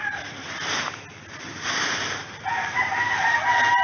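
Rooster crowing: the end of one held crow fades out at the start, and a second long, steady crow begins near the end, with a soft hiss between.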